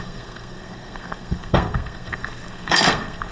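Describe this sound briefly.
Blueberries boiling and bubbling in a small saucepan, cooking down into a compote, while a silicone spatula stirs them with light knocks against the pan.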